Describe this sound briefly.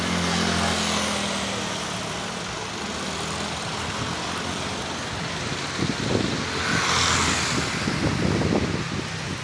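Street traffic heard from a moving rider: steady road noise, with motor vehicles passing close by.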